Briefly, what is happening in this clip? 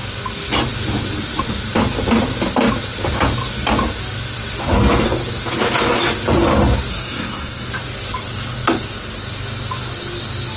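A cooking utensil knocking and scraping in a frying pan as a beef and long-onion stir-fry is tossed, over a low sizzle.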